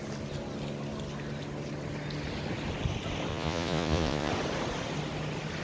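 Surf breaking and washing up a sandy beach, one wave surging loudest about three and a half seconds in, with wind buffeting the microphone. Under it runs a steady low engine drone from a small boat offshore.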